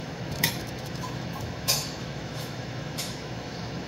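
Three light clicks of kitchenware against a drinking glass, over a faint steady low hum.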